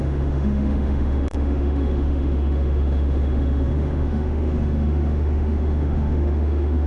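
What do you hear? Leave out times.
Car cruising at highway speed, heard from inside the cabin.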